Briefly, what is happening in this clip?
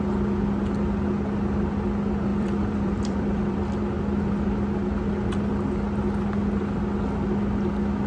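A steady low hum over a constant hiss, like a running appliance or fan, with a few faint clicks of corn on the cob being bitten and handled.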